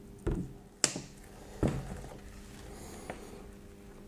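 Handling of a plastic water bottle and 3D-printed PLA cups on a cutting mat: a few light knocks, with one sharper click about a second in and a faint tick past three seconds.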